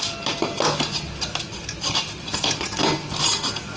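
Wheat dough being kneaded by hand in a stainless steel bowl: soft squishing and tearing of the dough, with a few sharp, irregular knocks as fist and dough hit the steel.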